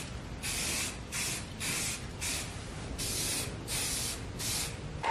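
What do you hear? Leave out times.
Aerosol spray can hissing in about eight short bursts as paint is sprayed onto a sheet-metal fireplace log base.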